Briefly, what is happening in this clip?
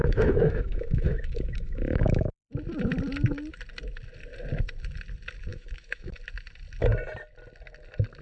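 Underwater sound of a night dive picked up by the diver's camera: water gurgling and sloshing in uneven swells, with scattered clicks and knocks.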